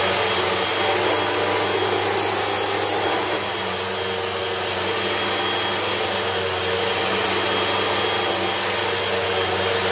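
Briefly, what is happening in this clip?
Bagless upright vacuum cleaner running steadily as it is pushed back and forth over a rug, a constant motor drone with a thin high whine, its pitch shifting slightly as the head moves.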